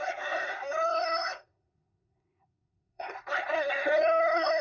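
Recorded rooster crowing twice, played back: a first cock-a-doodle-doo lasting about a second and a half, then a second crow starting about three seconds in.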